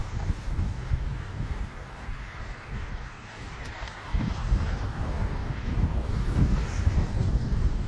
onodaga creek, the warehouse, syracuse
tdms11green, onondaga creek